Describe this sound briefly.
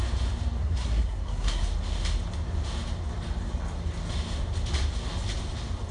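Bus engine and road rumble heard from inside the moving bus's cabin: a steady deep drone with a few short rattles.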